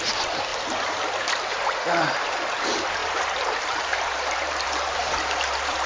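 Shallow river current rippling and gurgling right at a microphone set at the water's surface, a steady rushing wash.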